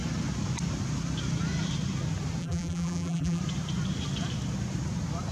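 A steady low rumble, with faint indistinct voices in the background and one sharp click a little under half a second in.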